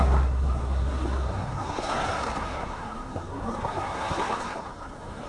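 Small sea waves washing gently onto a sandy beach, swelling and fading about every two seconds. A low drone fades out about a second in.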